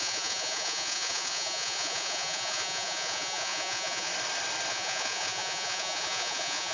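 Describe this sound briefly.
Electric freight locomotive standing ready to depart, its cooling blowers running with a steady whirring hiss and a faint high whine.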